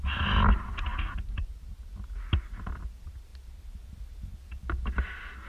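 Handling noise on a GoPro Hero 4 Silver's built-in microphone as the camera is turned over in the hand: a low rumble with two spells of rubbing and rustling, the louder one about half a second in, and scattered small clicks and knocks.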